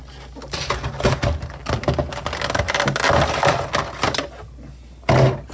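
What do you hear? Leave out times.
Clear plastic tray insert of a card collection box being handled and set down.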